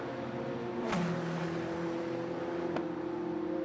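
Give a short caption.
Race car engines running past on the front straight.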